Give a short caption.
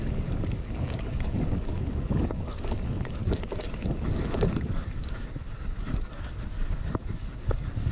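A mountain bike rolling fast over a dirt and gravel trail. Wind buffets the handlebar-mounted microphone, the tyres run over the ground, and frequent small rattles and knocks come from the bike over the bumps.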